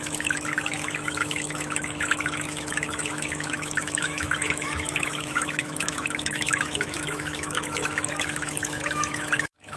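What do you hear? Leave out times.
Water trickling and splashing steadily into a fish tank, as from a spout or filter outflow, over a low steady hum.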